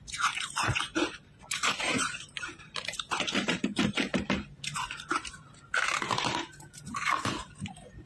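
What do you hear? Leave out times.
Ice being bitten and chewed in the mouth close to the microphone.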